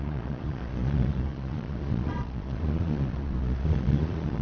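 Lockheed C-130 Hercules's four turboprop engines at takeoff power during the takeoff roll and lift-off: a loud, steady, deep rumble.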